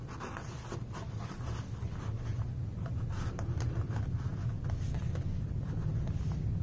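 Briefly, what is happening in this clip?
Paper and card being handled in a handmade journal, with faint rustles and light ticks as items are pulled from and tucked into its paper pockets.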